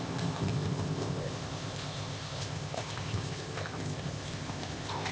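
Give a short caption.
Motorised watercraft engine running at a steady speed: a constant low drone with no change in pitch, over a hiss of rushing air and water.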